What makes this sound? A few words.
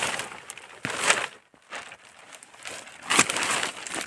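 rustling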